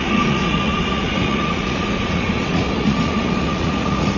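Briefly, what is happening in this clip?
PESA Elf electric multiple unit pulling away from the platform.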